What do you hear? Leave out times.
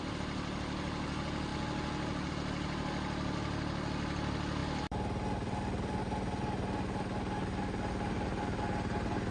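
Compact tractor diesel engines, among them a red Mitsubishi Shakti, running steadily as the tractors drive along.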